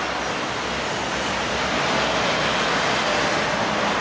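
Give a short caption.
Street traffic noise.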